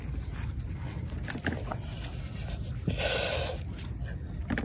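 Hands handling naan in its foil and plastic wrapping: faint rustling and crinkling, with a short louder crinkle about three seconds in, over a steady low rumble.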